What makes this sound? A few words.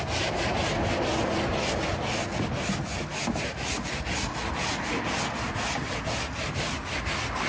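scrubbing brush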